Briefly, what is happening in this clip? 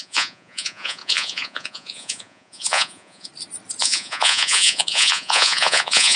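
Costume jewelry being rummaged through and handled.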